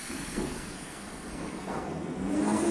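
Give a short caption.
Metro train pulling out of the station.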